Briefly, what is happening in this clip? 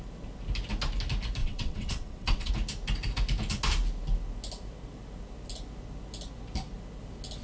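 A computer keyboard being typed on, faint clicking keystrokes in irregular runs with short pauses between them.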